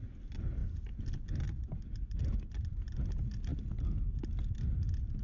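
Mountain bike riding down a rough dirt singletrack: a steady low rumble of tyres and air noise on the handlebar-mounted camera, with frequent clicks and rattles as the bike jolts over the ground.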